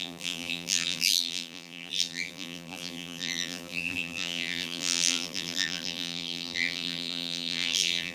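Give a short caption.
Budgerigars chattering: runs of fast, rapidly repeated chirps mixed with sharper single calls, dropping away briefly a couple of times.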